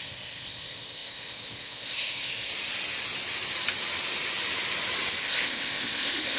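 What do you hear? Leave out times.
Automatic inner-sanding machine abrading the inside of a spinning aluminum pot: a loud, steady hiss of abrasive on metal over the machine's running motor.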